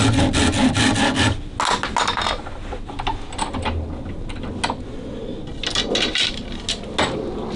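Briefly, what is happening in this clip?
Hand saw cutting a thin bamboo rod clamped in a bench vise, a stretch of scraping back-and-forth strokes.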